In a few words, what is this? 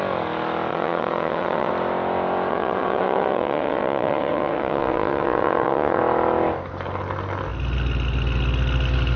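car engine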